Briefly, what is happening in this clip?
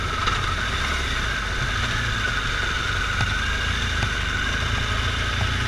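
Motorcycle engine running steadily at low speed on a gravel track.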